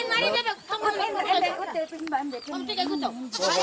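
Several high human voices, quavering with a fast tremble and overlapping. They grow louder and fuller near the end.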